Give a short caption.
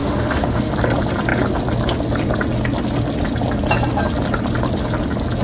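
Gravy simmering and bubbling in a stainless steel skillet, with soft wet plops as fried chicken pieces are set down into it. A steady low hum runs underneath.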